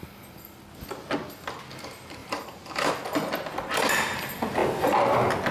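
Metallic clanks and rattles of a barred prison-cell door being handled and opened, getting busier and louder in the second half.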